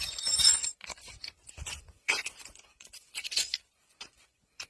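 Irregular crunching and rustling of footsteps on loose stones, with a landing net holding a large fish being carried and set down on rock. There are a few low thumps in the first two seconds and scattered clicks after.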